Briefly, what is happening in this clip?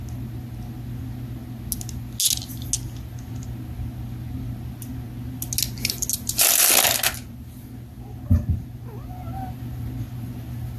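Polished tumbled stones clicking and clattering together as they are handled, in scattered bursts.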